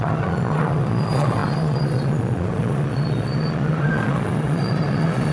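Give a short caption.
Steady low engine hum with scattered short, high-pitched metallic squeals.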